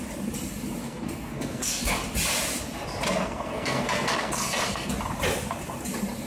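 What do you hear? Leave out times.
BM A6 six-cavity PET stretch blow molding machine (6000 bottles per hour) running in production: a steady mechanical hum and clatter.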